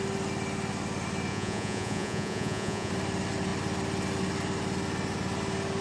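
Milking machine's 1 HP vacuum pump unit running steadily with a constant hum, drawing vacuum for the teat cups.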